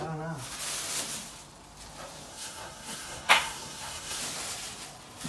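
Rustling handling noise as things are moved about, with one sharp knock a little under three and a half seconds in and a lighter one near the end.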